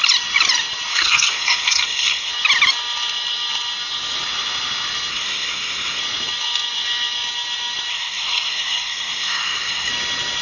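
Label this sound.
drill press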